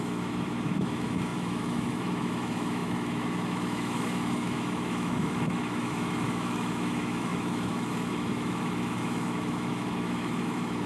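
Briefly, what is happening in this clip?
An engine running steadily at a constant pitch, like an idling engine, with a few brief clicks.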